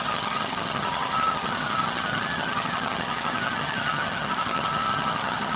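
A steady engine-like mechanical rumble with a fast low pulsing, and a faint wavering tone above it.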